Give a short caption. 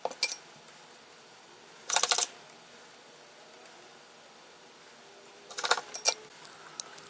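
Sparse light clicks and knocks of small parts, wire and tools being handled on a workbench and a wooden base while a circuit board is wired and soldered.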